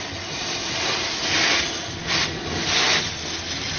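Truckmount carpet-cleaning wand (Zipper) spraying solution at 500 psi and vacuuming it back up: a steady rushing hiss that swells three times in the middle and later part.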